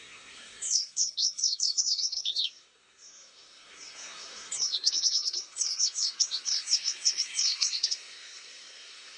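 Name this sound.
white-eye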